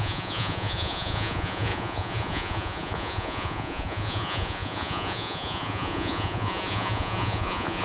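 Small woodland birds chirping and calling, with many short high notes scattered throughout, over a steady low rumble. Footsteps on a dirt path.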